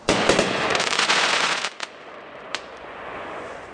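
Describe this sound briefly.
A 500-gram consumer firework cake firing shells that break with a crackling lace finish.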